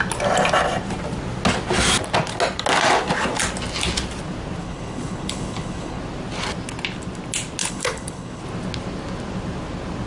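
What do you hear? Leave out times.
Oat milk poured from a carton into a plastic blender jar of cut strawberries and banana, with kitchen handling sounds around it.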